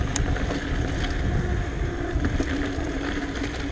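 Wind rumbling on an action camera's microphone, with a steady low hum underneath and a few sharp ticks.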